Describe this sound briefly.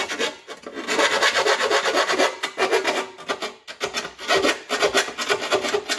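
A hand tool scraping and filing in quick strokes along the overlapping seam of a plated steel Moroso oil pan, cleaning plating and debris out of it ahead of welding.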